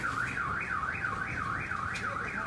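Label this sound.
car alarm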